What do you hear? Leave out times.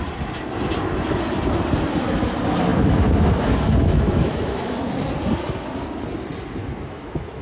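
Airbus A220's Pratt & Whitney PW1500G geared turbofan engines on landing approach.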